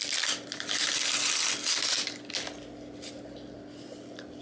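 Crinkling and rustling of a DNA cheek-swab wrapper being handled and opened by hand, in a run of bursts that stops about two and a half seconds in, followed by a few light ticks.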